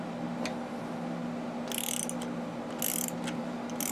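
Socket ratchet clicking in three short runs about a second apart, starting about two seconds in, as it loosens the rear shock's mounting bolt.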